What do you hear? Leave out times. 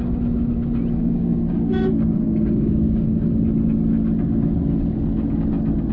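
Car engine running and tyre/road noise heard from inside the cabin while driving, a steady low hum whose pitch shifts slightly a couple of times.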